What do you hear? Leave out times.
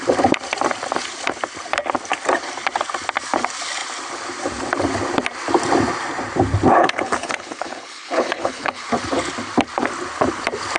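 Water splashing and slapping against a fishing kayak's hull as it is paddled out through waves, with many irregular sharp knocks and clicks.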